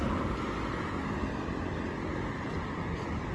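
Road traffic going past steadily, with a faint wavering engine or tyre whine over it.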